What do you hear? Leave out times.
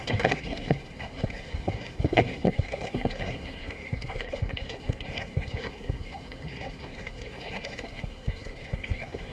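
Water splashing and gurgling around a racing canoe as it is paddled, with a steady wash along the hull and irregular sharper splashes and knocks.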